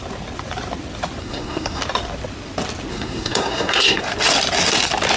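A small cardboard LEGO Friends box being opened, then its plastic bags of bricks tipped out onto a table: light rustling and small clicks at first, turning to a busier clatter of rustles and knocks in the second half.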